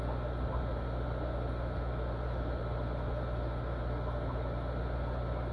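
Steady low hum with a light hiss, from running aquarium equipment.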